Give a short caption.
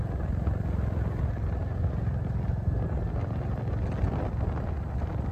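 Motorcycle riding along at road speed.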